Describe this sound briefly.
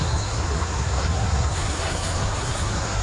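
Outdoor background: a steady low rumble under a steady high insect drone.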